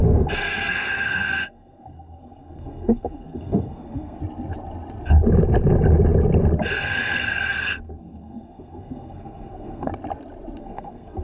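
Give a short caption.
Scuba diver breathing through a regulator underwater.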